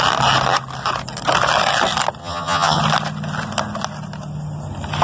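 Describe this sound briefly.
Cardboard box and clear plastic packaging of a small vinyl toy figure being handled and pulled apart, with repeated crackling, crinkling and scraping of the plastic as the figure's tail is worked free of the plastic insert.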